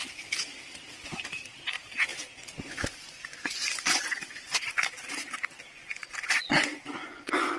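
Shiitake mushrooms being snapped off a log by hand: faint, scattered short snaps and crackles, with the brush of ferns and dry leaves, a few louder snaps about two, three and a half and six and a half seconds in.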